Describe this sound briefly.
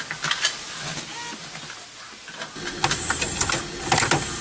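A videotape cassette being handled and pushed into a VCR: light plastic clicks.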